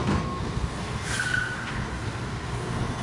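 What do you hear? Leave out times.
Fire-engine pumps and hose water making a steady low rumble, with a faint steady whine.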